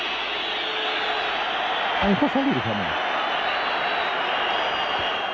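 Football stadium crowd noise, a steady din of many voices from the stands, with a single word of TV commentary about two seconds in.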